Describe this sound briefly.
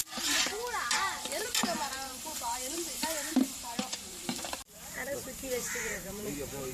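Sliced onions sizzling loudly in hot oil in a large aluminium pot.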